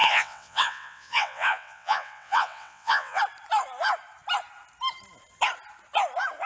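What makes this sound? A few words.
dog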